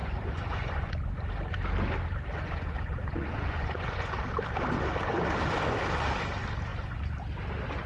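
Muddy water sloshing and splashing as Asian elephants wallow and lie down in a pool, a little louder about four and a half to five and a half seconds in, over a steady low rumble.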